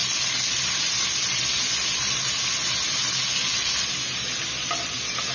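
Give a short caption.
Chopped cube steak sizzling hard in hot oil in an enameled cast-iron Dutch oven: a loud, steady frying hiss that starts suddenly as the raw beef goes in and releases its water into the hot fat.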